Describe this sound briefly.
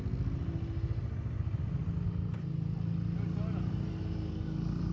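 Small engines of a child's mini dirt bike and a nearby ATV running together, their pitch rising and falling as the throttle is eased on and off.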